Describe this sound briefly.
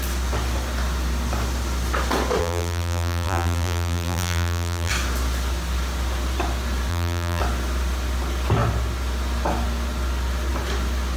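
Scattered clinks and taps of a metal utensil against aluminium bowls and a steamer pot as momo dumplings are filled and folded by hand, over a steady low hum.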